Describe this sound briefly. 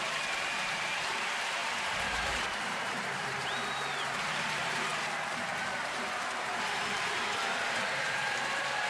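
Baseball stadium crowd cheering and applauding a home run.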